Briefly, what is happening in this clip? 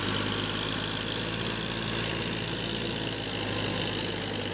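Massey Ferguson 1035 DI tractor's three-cylinder diesel engine running steadily at an even speed.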